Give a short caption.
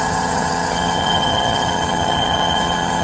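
Home-built pick-and-place machine running a production cycle.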